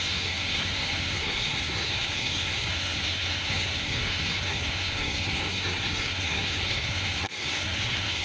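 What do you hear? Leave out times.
Band sawmill running steadily as its blade rips a kapok log lengthwise into boards, a constant hiss of cutting over the low hum of the machine.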